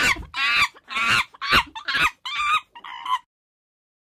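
A run of about seven short, loud, high-pitched animal calls in quick succession, roughly two a second, stopping about three and a half seconds in.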